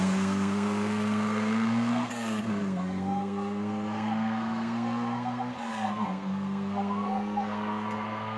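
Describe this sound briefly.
A rally car's engine revving hard.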